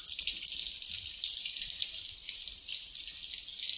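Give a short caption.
Kitchen mixer tap running into a sink.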